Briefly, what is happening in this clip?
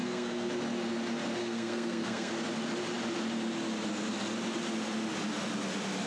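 Massey Ferguson 7615 super stock pulling tractor's engine running at full throttle under load while pulling a sled, its pitch wavering and dipping slightly.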